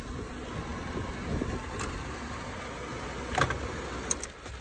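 Low, uneven rumble inside a small car on a wet, rough track in heavy rain, with a few short sharp knocks.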